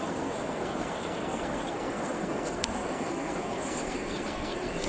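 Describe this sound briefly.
Outdoor countryside ambience.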